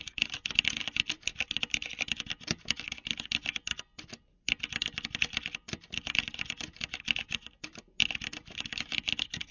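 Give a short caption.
Rapid, irregular clicking that runs in spurts.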